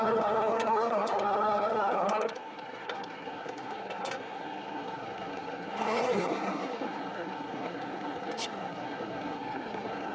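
MD-82 jet engine noise heard from inside the cockpit while the airliner taxis. A steady whine of several tones drops off abruptly about two and a half seconds in, leaving a lower steady rumble. A few light clicks sound throughout.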